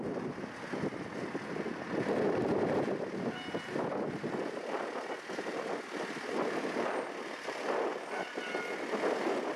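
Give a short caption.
Fire truck diesel engines running.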